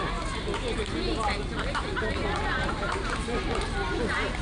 石雕公園, Banqiao Dist., New Taipei City - playing badminton
A lot of people playing badminton, in the Park
29 July, ~17:00